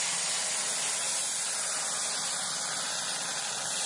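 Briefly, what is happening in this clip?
A metal spoon scraping through dry-roasting rajgira flour in a metal pan in short strokes.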